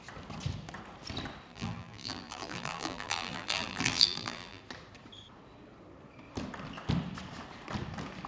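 Table tennis rally: the ball clicking off the rackets and the table in quick exchanges, with short shoe squeaks on the court floor about three and a half seconds in. It goes quieter for about a second and a half past the middle, then the clicks of the next rally start.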